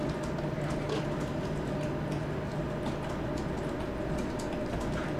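Scattered light clicks from a computer mouse and keyboard at irregular intervals, with one slightly louder click about a second in, over a steady electrical hum.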